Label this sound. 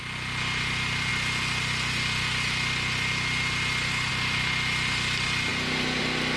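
rain, generator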